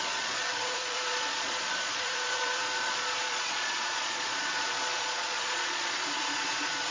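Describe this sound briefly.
Handheld electric sander running continuously on wooden floorboards: a steady motor whine over the hiss of abrasive on wood.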